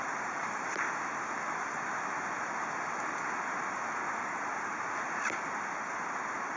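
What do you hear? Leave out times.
Arrows striking 3D foam animal targets.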